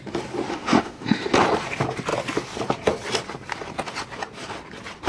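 Cardboard board-game box being handled and opened by hand: irregular scraping, rustling and small knocks, with one sharper knock about one and a half seconds in.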